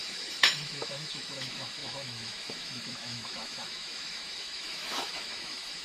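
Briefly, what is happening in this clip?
Steady high-pitched chorus of night insects.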